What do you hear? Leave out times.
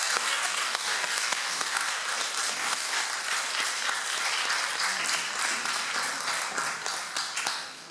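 Audience applauding.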